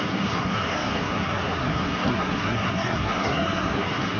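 Steady running noise of a moving passenger train, heard from inside a carriage at an open window.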